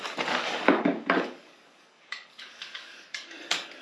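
Rustling and scraping of a body settling onto cardboard for about the first second and a half, then a few light, irregular metallic clicks of a wrench working the oil drain plug under a Can-Am Defender UTV.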